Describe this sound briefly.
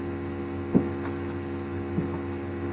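Steady electrical mains hum, a stack of even tones, with a few short, scattered knocks and clicks.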